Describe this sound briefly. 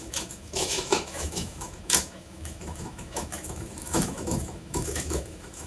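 Degu gnawing on apple branch twigs.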